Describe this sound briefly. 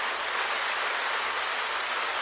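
Steady rain falling on a perspex shed roof: a dense, even patter with scattered sharper ticks of single drops hitting the plastic.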